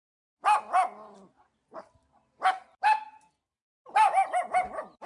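Boxer barking: a few single, spaced barks, then a quick run of about five barks around four seconds in.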